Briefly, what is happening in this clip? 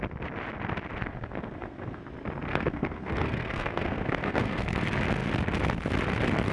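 Wind rushing over a helmet-mounted camera's microphone on a moving motorcycle.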